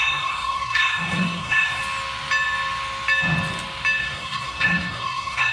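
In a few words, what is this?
steam locomotive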